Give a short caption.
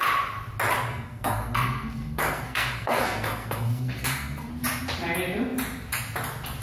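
A table tennis rally.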